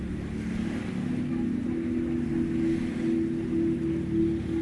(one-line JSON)
{"title": "Alghero Sassari, Italy - Marina", "date": "2005-08-08 00:05:00", "description": "I recorded this while laying on the beach in Alghero. I'm not sure what was being played on the speakers on the beach that day but it mixed very well with the sounds of the beach.", "latitude": "40.57", "longitude": "8.32", "altitude": "10", "timezone": "Europe/Rome"}